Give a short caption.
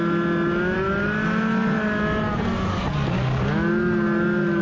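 Heard from the cockpit: a Focus midget race car's Ford Focus four-cylinder engine running hard on a dirt oval. Its pitch rises and holds.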